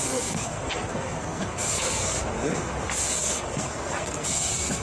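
Firefighter's SCBA regulator hissing in short bursts with each breath, about one every second and a half, over a steady low rumble from an idling fire engine.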